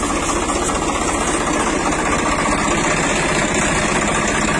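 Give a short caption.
Small motor of a miniature DIY tractor running steadily.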